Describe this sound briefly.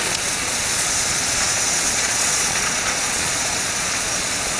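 Dredger rainbowing: a jet of sand-and-water slurry arcing from the bow nozzle and crashing down onto the water, a steady rushing hiss.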